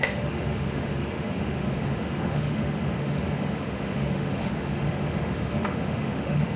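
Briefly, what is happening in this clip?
Kitchen knife slicing through crisp lettuce leaves held in the hand.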